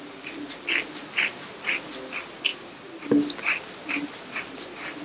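Scissors snipping through a thick bunched ponytail of hair: a faint series of short, crisp cuts about two a second, as the blades work slowly through the bundle.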